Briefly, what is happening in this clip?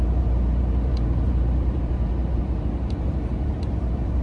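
Cabin sound of a 2011 New Flyer C40LF CNG city bus under way: its natural-gas engine and road noise make a steady, loud low rumble, with a few short clicks scattered through.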